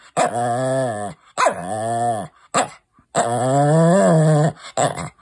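Small long-haired dog 'talking': several drawn-out, growl-like moans that waver up and down in pitch, the longest in the middle, broken by a few short sharp yips.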